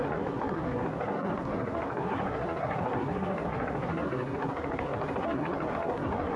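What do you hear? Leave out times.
Steady engine drone with a low hum under a noisy outdoor wash, unchanging throughout.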